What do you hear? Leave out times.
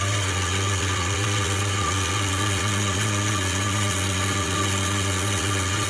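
Electric gear motor running under an inverter's control with a steady hum.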